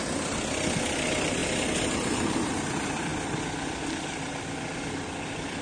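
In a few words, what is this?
car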